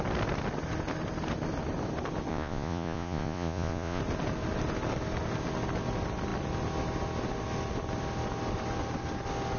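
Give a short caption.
Motorboat engine running steadily at speed.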